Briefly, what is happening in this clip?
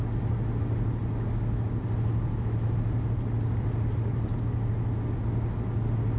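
Steady drone of a semi-truck's diesel engine and road noise, heard inside the cab at highway cruising speed, with a strong, even low hum.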